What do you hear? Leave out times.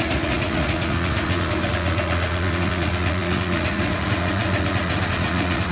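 1996 Polaris Indy Lite 340's two-stroke engine idling on choke just after a cold start, running roughly; the owner puts the rough running down to stale gas left in the tank for six months.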